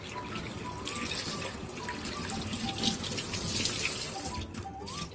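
Kitchen tap running into a sink while a bowl of chestnuts is rinsed under it, a steady splashing that swells in the middle.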